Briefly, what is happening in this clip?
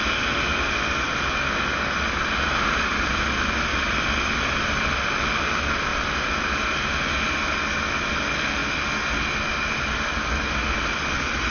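Small vintage two-stroke motorcycle engines running steadily at cruising speed, heard from a moving bike in the group, with a constant low wind rumble on the microphone.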